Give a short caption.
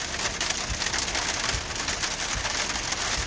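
Heavy rain pelting the roof and windshield of a Jeep, heard from inside the cabin: a dense, steady patter of countless small hits.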